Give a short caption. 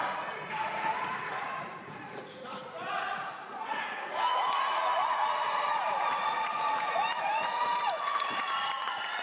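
Basketball play on a gym's hardwood court: sneakers squeaking and the ball bouncing, with spectators' voices in an echoing hall.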